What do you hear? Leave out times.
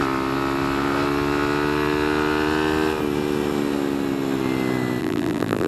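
Bullit Hero 125 scrambler's single-cylinder 125 cc four-stroke engine pulling away and accelerating.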